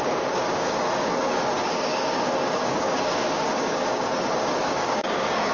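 Steady, dense machinery noise from a robotic sanding cell, with an abrupt change a little over four and a half seconds in.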